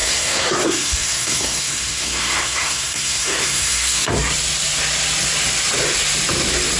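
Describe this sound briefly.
Ground pork and onion sizzling as they fry.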